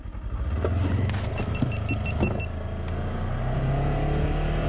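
Vehicle engine pulling away and speeding up, its pitch rising over the first few seconds and then holding steady. A quick run of about six short high beeps comes about two seconds in.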